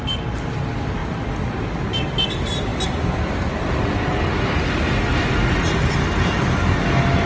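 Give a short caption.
Boeing 777-200ER's GE90 jet engines as the departing airliner passes overhead and flies away.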